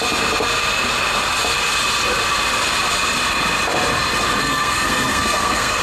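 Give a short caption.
LNER A3 Pacific steam locomotive 60103 Flying Scotsman hissing steadily as steam blows off, with a few faint whistling tones in the hiss. The hiss starts abruptly, and a few short knocks come through it.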